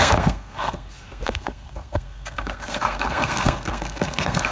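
Cardboard phone box being opened and handled, with rustling and scraping of cardboard and the crinkle of a plastic bag around the phone. There is a loud rustle at the start, a few sharp clicks a moment later, and a longer stretch of rustling near the end.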